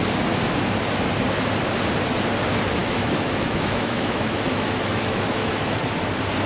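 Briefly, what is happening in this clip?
Ferry under way: a steady low engine hum under the rush of water churned up behind the boat.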